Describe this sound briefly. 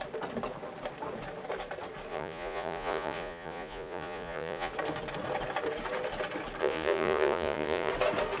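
Foster steam traction engine running on the road with an even mechanical beat.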